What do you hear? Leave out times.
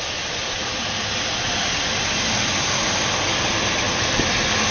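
A Northern Class 142 Pacer diesel multiple unit approaching along the line and passing close by, its engine and wheel noise growing steadily louder as it nears.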